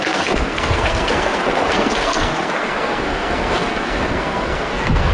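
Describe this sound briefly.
Steady rush of a mountain river, with occasional gusts of wind buffeting the microphone.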